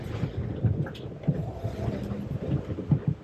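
Strong gale-force wind blowing over a sailboat, heard from inside the cabin, with irregular knocks and rattles from the hull and fittings.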